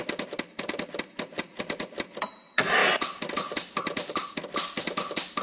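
Typewriter keys clattering in rapid, continuous typing. A short ring comes about two seconds in, then the clatter goes on louder, with a short tone repeating a few times a second.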